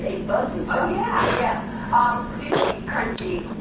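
A girl talking softly and whispering, with two short breathy bursts about one and a half and three seconds in, the second one the loudest, and a sharp click just after it. A faint steady hum runs underneath.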